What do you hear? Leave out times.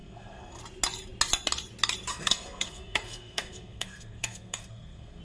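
Metal spoon clinking and scraping inside a stainless steel bowl, scraping out the last of the beaten egg.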